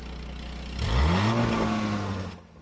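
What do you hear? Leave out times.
Engine running steadily.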